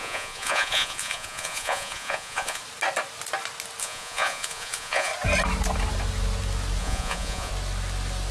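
Metal spatula scraping and knocking against a nonstick frying pan as vegetables are stir-fried, with a light sizzle under the clicks. A low steady hum comes in a little past halfway.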